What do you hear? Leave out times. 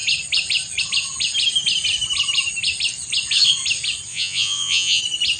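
Birds singing.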